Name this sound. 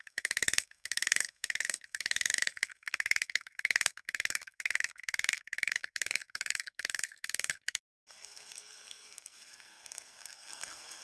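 wood chisel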